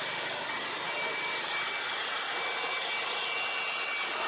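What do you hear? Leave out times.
Handheld electric air blower running at high speed, drying a washed motorcycle: a steady rush of air with a constant high whine from its motor.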